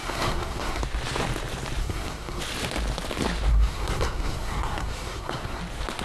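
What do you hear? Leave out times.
Footsteps of a hiker walking through brush and forest floor, with irregular sharp clicks and knocks from a trekking pole and a loaded backpack.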